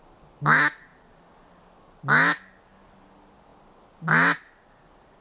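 Three loud single quacks from a hand-blown duck call, each short and about two seconds apart, used to call ducks in toward the hunters.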